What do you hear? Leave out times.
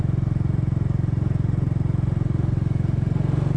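2007 Kymco 250cc scooter's single-cylinder four-stroke engine running steadily while riding at low speed.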